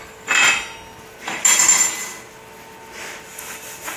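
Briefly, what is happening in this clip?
Steel tools clanking and knocking on steel.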